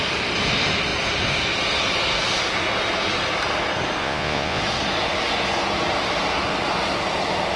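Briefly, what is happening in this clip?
Jet airliner engines running: a steady rushing noise with a hum, growing gradually louder.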